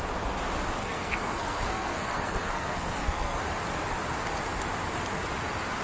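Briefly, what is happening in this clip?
Steady outdoor background noise with no distinct event, and a faint, high-pitched pulsing tone above it.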